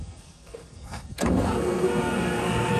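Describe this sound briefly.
Palatek 20 hp rotary screw air compressor with a 460 V three-phase electric motor starting up.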